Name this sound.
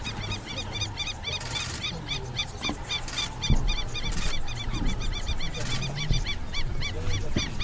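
birds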